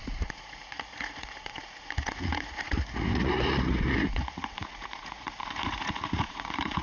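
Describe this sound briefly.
Spray from a large, heavy waterfall pattering on and around the camera.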